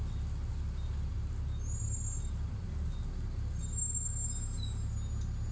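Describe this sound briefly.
Double-decker bus's engine and drivetrain rumbling steadily, heard from inside on the upper deck while the bus is under way.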